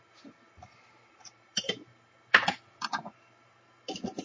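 Small metal parts and a glass jar handled on a workbench: irregular clicks and clinks in quick clusters, loudest about two and a half seconds in and near the end.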